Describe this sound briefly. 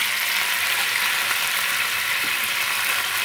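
A thick poppy-seed and mustard paste gravy sizzling steadily in a non-stick wok as it is stirred with a spatula.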